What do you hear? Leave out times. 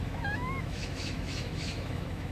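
Cat giving three short, high mews.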